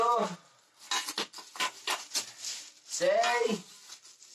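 Small plastic bags of furniture hardware (screws and fittings) being handled and set down, giving a quick run of clicks, rattles and crinkles. A short voiced sound comes at the start and another a little after 3 seconds.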